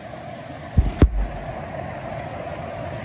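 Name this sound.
waterfall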